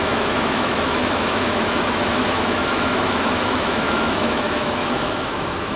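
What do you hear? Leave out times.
The air blowers of an automatic car wash's drying stage, blasting the car, heard from inside the cabin.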